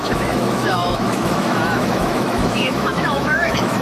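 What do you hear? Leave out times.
Fiber-mill spinning frame running steadily with a loud mechanical hum, drawing wool-and-milkweed roving up into its spindles.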